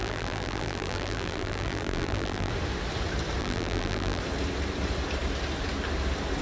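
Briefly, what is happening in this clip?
Heavy rain falling, a steady even hiss with a low rumble underneath.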